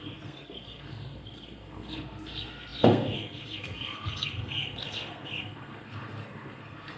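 Small birds chirping in quick repeated notes, with one loud close crunch about two and a half seconds in as a broccoli floret is bitten.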